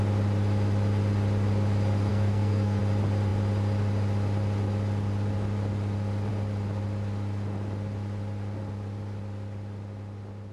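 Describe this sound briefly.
New Holland T6080 tractor's six-cylinder diesel engine.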